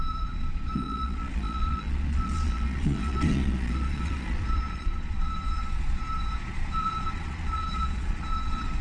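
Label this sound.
reversing alarm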